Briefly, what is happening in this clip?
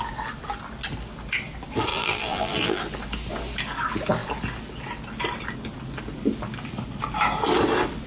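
A thin metal spoon scraping and clinking against a roasted beef bone as the marrow is dug out, in irregular short clicks and scrapes, mixed with close-up eating sounds as the marrow is sucked from the bone.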